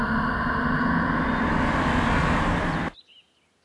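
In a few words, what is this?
birds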